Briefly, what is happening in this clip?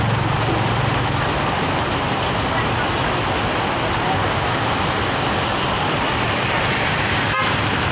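Steady rain falling on a street, with motor traffic passing.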